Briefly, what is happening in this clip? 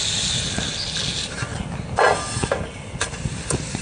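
Plastic toy airplanes melting and burning in a frying pan under a metal ball heated to about 1000 degrees.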